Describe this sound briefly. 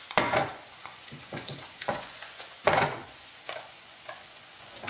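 Tofu slices frying in shallow oil in a stainless steel pan over low heat: a steady sizzle with frequent crackles and pops.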